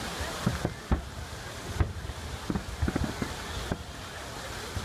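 Fireworks salute going off: about ten irregular, distant-sounding bangs over a steady background hiss. The loudest comes about two seconds in, and a quick cluster follows around three seconds.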